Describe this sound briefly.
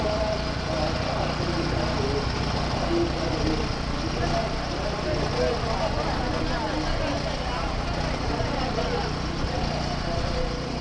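A small engine running steadily at a low hum, with the talk of a walking crowd over it.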